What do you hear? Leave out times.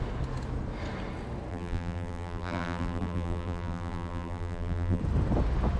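Bicycle rolling along a paved cycle path: a steady low rumble of tyres and wind.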